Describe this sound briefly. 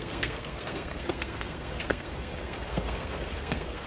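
Steady rain falling.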